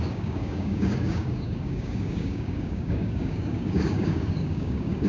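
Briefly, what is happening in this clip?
Freight train rolling past: a steady rumble of steel wheels on rail.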